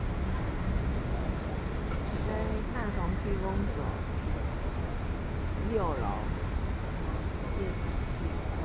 Station hall, High-speed rail train traveling through, Sony PCM D50 + Soundman OKM II
新竹縣 (Hsinchu County), 中華民國, 12 May, 18:39